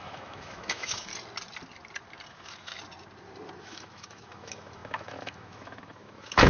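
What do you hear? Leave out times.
Scattered clicks and rattles of handling inside a small car's cabin.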